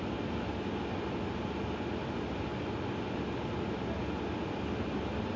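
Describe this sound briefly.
Iveco Crossway LE CNG city bus's natural-gas engine idling steadily while the bus stands stationary, a constant even running sound with a faint steady hum.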